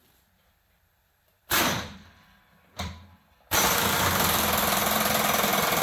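Impact gun running a nylon locking nut down onto a hydraulic cylinder's piston: two short blips, then a sustained burst of rapid hammering from a little before halfway on as the nut is driven home.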